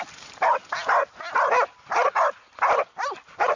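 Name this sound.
dog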